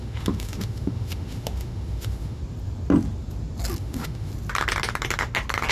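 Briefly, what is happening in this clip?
Rubber coating being peeled and rubbed off a car door handle.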